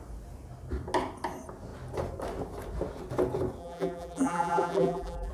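Light clicks and taps of hands working on the plastic casing of a split AC indoor unit, with a louder scraping rustle of plastic about four to five seconds in.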